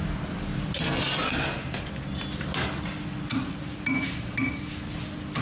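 A metal ladle scraping through cooked chicken biryani and knocking against the side of a large metal pot as the rice is turned and mixed: about seven sharp clinks, with a rasping scrape about half a second in, over a steady low hum.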